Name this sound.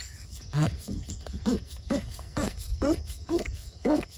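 animal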